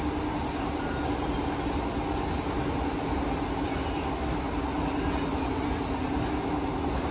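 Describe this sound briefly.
Inside a Class 150 Sprinter diesel multiple unit running at speed: a steady rumble of wheels on rail under the drone of the underfloor diesel engines, with a steady low hum.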